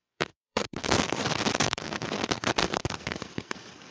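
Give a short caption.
Wind buffeting the phone's microphone: a loud, crackling rumble that cuts out abruptly a few times and comes back.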